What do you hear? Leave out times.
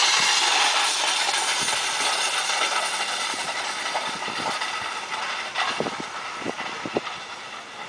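Weighted training sled dragged on a chain over a dirt running track: a loud scraping rumble that fades as it is pulled away.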